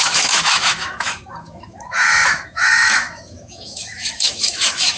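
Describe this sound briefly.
Cleaver sawing back and forth through a murrel fish's scaly skin and flesh on a cutting board.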